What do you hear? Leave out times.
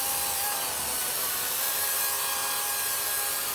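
Battery-powered chainsaw running in bursts, its electric motor whine dipping in pitch as the chain bogs down in wood.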